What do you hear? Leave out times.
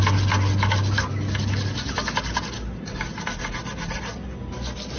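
Stiff-bristled brush scrubbing paint-stripper-softened oil gunk off a Suzuki Samurai valve cover in quick, repeated scratchy strokes.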